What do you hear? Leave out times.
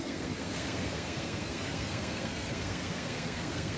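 Steady roar of the Orange River in flood pouring over Augrabies Falls, a dense rushing noise of falling water and spray.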